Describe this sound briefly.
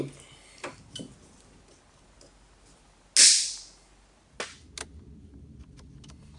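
Small clicks and plastic handling noises of a car's wiring loom being unclipped from the boot lid and its plastic sleeving peeled back.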